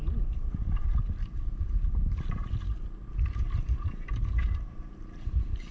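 Water lapping and sloshing against the hull of a small wooden outrigger canoe at sea, with an irregular low rumble of wind on the microphone and light rustling of the net being handled.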